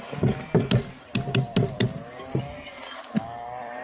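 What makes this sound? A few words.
knocks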